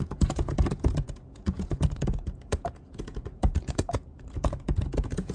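Typing on a computer keyboard: a run of quick, uneven key clicks with a few brief pauses.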